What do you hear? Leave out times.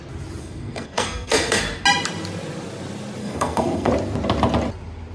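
Clicks and light knocks of a hand-carved wooden model pickup truck's parts being handled on a workbench.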